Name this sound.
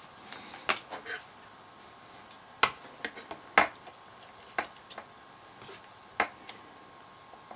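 bubble wrap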